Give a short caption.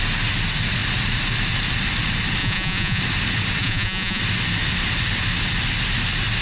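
Steady rush of wind and road noise on a camera mounted on the outside of a moving car, with a low rumble underneath and no change in pitch.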